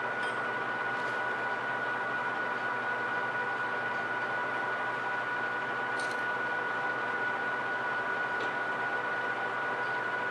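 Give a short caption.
Metal lathe spindle running with the chuck and workpiece spinning and no cut being made.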